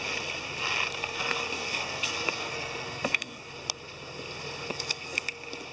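Steady low hum of a boat's engine under way, with wind on the microphone and water noise; a few light clicks about three to five seconds in.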